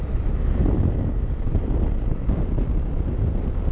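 Suzuki V-Strom 800DE's parallel-twin engine running at road speed under steady wind rush on the rider's microphone.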